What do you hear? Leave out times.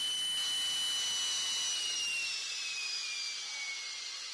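Small gas turbine engine whining at a high pitch while it turns.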